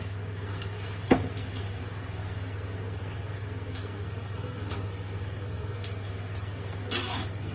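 Chef's knife chopping and tapping on a wooden chopping board, with one sharp knock about a second in, then the blade scraping chopped coriander and red pepper across the board near the end, over a steady low hum.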